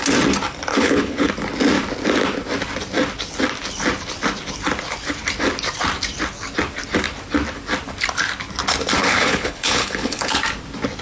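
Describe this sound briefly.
Crunchy biting and chewing of a white, crumbly sweet food ball.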